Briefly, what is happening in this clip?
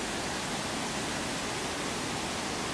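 Waterfall cascading down a rocky gorge: a steady, even rush of falling water.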